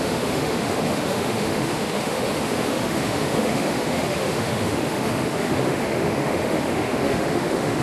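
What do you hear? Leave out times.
Mountain river rushing through shallow rapids over stones, a steady rush of churning water.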